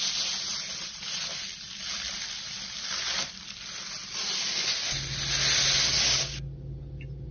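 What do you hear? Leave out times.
Kitchen sounds.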